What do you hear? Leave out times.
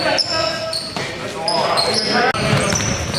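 A basketball bouncing on a hardwood gym floor and sneakers squeaking during live play, with players' indistinct shouts ringing in a large hall.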